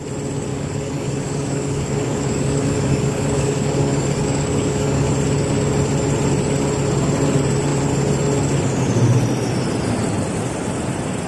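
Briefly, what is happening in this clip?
Kitchen towel paper rewinding line running: a steady din of motors and rollers.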